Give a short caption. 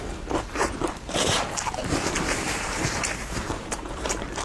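Close-miked eating: crunchy bites into a sesame-crusted flatbread and a run of crisp chewing sounds, alongside mouthfuls of wide noodles.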